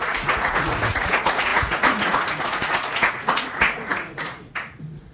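Audience applauding, a dense patter of clapping that thins out and dies away about five seconds in.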